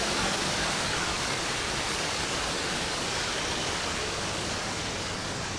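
Steady rushing hiss of a waterfall pouring down close by, easing slightly near the end.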